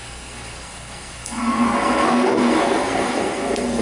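Graphtec CE5000-60 cutting plotter's motors whirring briefly after Enter is pressed: a click, then a steady whir that swells and fades over about two seconds, with another short click near the end.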